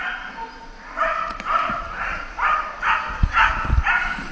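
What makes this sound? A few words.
dog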